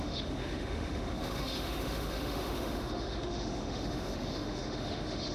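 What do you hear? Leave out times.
Outdoor ambience: a steady low rumble, with many short, high chirps of small birds repeating throughout.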